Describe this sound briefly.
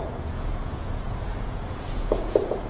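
Marker pen squeaking and scratching on a whiteboard as words are written, in short strokes.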